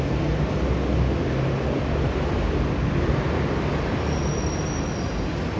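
Steady low rumble of background noise, with a faint thin high tone coming in for about a second past the middle.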